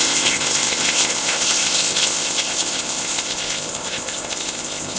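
Curry leaves, cumin and mustard seeds sizzling and crackling in hot oil in a nonstick pot. A steady, even hiss with small crackles runs through it, over a faint steady hum from the electric cooktop.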